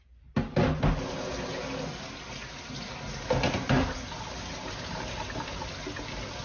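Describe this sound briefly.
Kitchen faucet running into a stainless steel sink as coffee-equipment parts are rinsed by hand, with occasional clatters of the parts against the sink.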